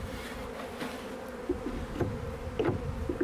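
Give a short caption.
Honeybees buzzing in numbers around an opened hive, a steady hum, with scattered light knocks and taps.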